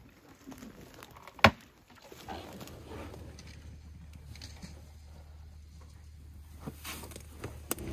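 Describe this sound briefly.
African elephants chewing and stripping bark from a felled marula tree: irregular crunching, cracking and rustling of bark and wood.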